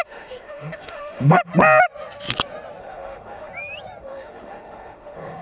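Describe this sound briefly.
Geese honking.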